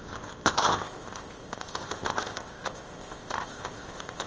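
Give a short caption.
Boots crunching and crackling on thin pond ice, in uneven steps.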